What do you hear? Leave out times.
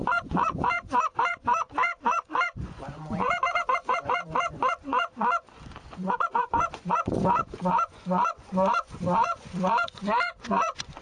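Canada goose honks and clucks, loud and fast in runs broken by short pauses.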